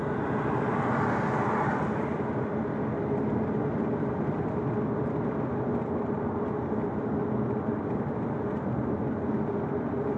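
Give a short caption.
Steady engine and tyre noise of a car driving on an asphalt road, heard from inside the cabin, with a low steady hum.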